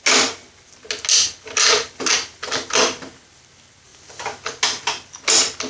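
Irregular metal clicks and clunks, about a dozen with a short pause in the middle, as the chain case and its hex shaft are worked by hand into the frame of a Snapper rear-engine rider.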